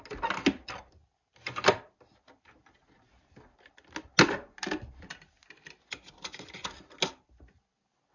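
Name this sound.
toy washing machine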